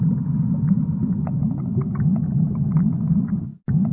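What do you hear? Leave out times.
A steady low rumble of bubbling water with faint ticks, as in a fish tank.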